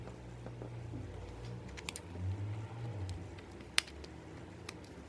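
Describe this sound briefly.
Scissors snipping through a foil tube of balloon paste: a scattering of sharp clicks and crinkles.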